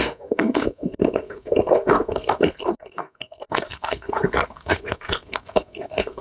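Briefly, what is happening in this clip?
A person chewing spicy tteokbokki close to the microphone.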